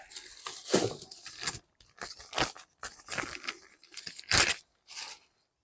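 A thick plastic bag crinkling and rustling in irregular bursts as a leather boot is pulled out of it, then stopping.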